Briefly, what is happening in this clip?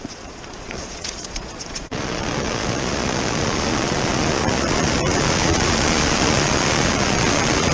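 Whitewater rapids rushing through a narrow rock canyon.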